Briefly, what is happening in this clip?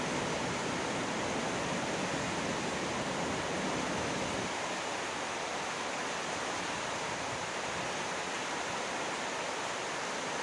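Water rushing through river sluice gates: a steady, even rush of falling water.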